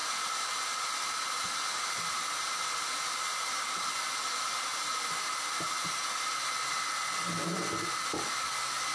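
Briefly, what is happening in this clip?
A steady hiss with a faint high whine, from a machine or fan that nothing identifies.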